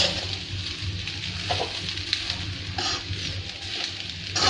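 Metal ladle scraping and stirring egg fried rice in a kadai, four strokes against the pan over a steady frying sizzle.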